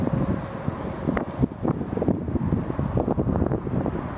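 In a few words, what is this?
wind noise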